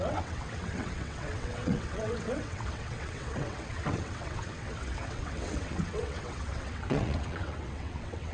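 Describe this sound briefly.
Steady outdoor hiss with faint low voices, and a few dull thuds as a heavy log is rocked and tipped end over end on the ground.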